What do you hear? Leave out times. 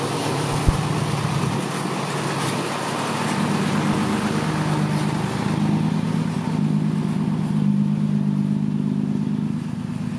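Six-wheel dump truck's diesel engine running under load while hauling soil, a steady deep drone at a nearly constant pitch.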